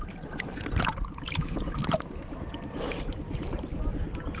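Seawater sloshing and lapping against an action camera held half-submerged at the surface, with a muffled low rumble and sharp splashes at the start, about a second in and about two seconds in.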